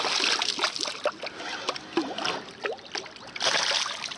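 A hooked pike thrashing and splashing at the surface of the water, in quick irregular splashes, with a louder burst of splashing near the end.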